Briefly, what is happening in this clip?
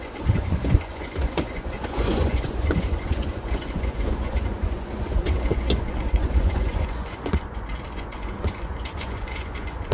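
Handling noise of wiring and plastic trim at a truck's A-pillar: scattered small clicks, ticks and rustles as the wire is pushed and tucked into place.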